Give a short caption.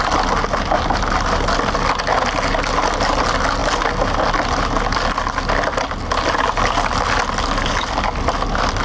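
Wheel made of cola-filled plastic bottles taped around a car rim, rolling slowly on pavement: a steady, dense crackle and crunch of plastic bottles and tape against the ground, over a low rumble.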